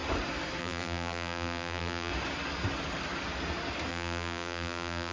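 A crowd of robot vacuums running together on a hardwood floor: a steady mix of motor whir and brush noise, with a few light knocks.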